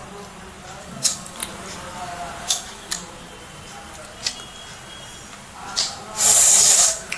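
A young girl eating with a spoon: scattered sharp clicks from the spoon and her mouth, then a short loud hiss of breath about six and a half seconds in.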